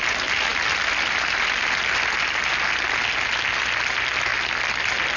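Television studio audience applauding steadily, a dense even clapping after a punchline.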